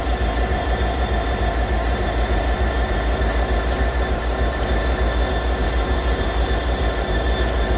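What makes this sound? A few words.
diesel engine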